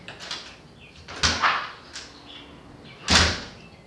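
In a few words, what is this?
door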